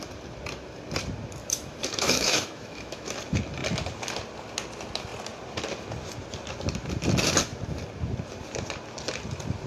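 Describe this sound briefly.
Scissors snipping through a brown paper courier envelope, with paper rustling and crinkling as it is handled.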